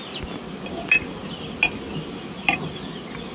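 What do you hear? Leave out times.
Chickens.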